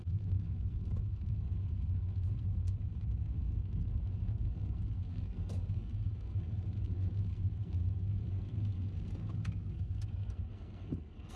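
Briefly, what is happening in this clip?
Inside a moving Audi A2's cabin in the rain: steady low engine and road rumble.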